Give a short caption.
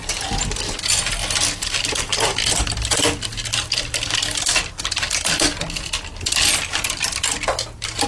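Clothes hangers sliding and knocking against each other: an irregular run of clicks and clatters.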